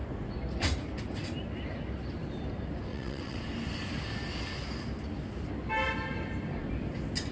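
Steady low outdoor rumble with a short, single horn toot about five and a half seconds in. A brief knock sounds about half a second in.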